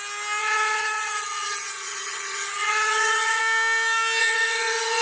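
Dremel rotary tool with a cut-off wheel running on high with a steady high whine as it cuts into aluminum Schluter tile edge trim. Its pitch sags slightly under load for a couple of seconds, then recovers. Near the end the pitch starts to fall as the tool winds down.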